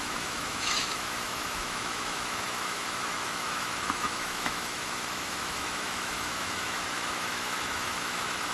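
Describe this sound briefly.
Steady hiss of open-beach background noise.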